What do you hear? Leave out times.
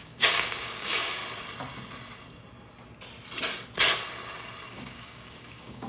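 Short splashes and knocks, irregularly about a dozen times, as whole small fish are dropped one by one into a stainless steel pot of boiling water, with the faint bubbling of the broth between.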